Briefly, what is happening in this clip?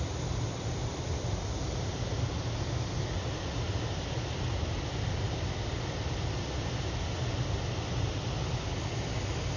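Waterfall pouring into a rock pool: a steady rush of water with a deep rumble underneath.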